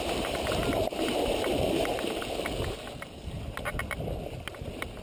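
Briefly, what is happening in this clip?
Mountain bike ridden through a flooded, muddy track.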